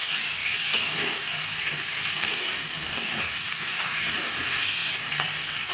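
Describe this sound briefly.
Fatty pork pieces sizzling as they dry-fry without oil in a pan, rendering their own fat, with a few scrapes of a metal spatula stirring them.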